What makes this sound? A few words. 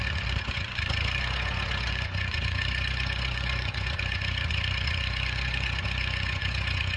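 tractor engine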